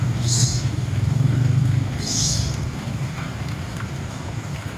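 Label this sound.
trickling water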